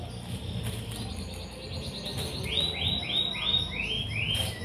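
A run of short, high, rising chirps from an unseen small animal, about three a second, growing louder through the second half, over a faint steady low hum.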